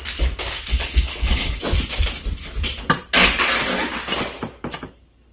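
Close-up eating sounds: chewing and crunching on roast chicken, with crackles and taps as hands pick at the food. The loudest crunch comes a little after three seconds in, and the sounds stop about five seconds in.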